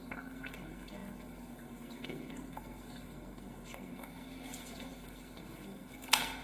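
A steady low room hum with faint scattered clicks. One sharp, much louder click comes about six seconds in, followed by a few smaller ones.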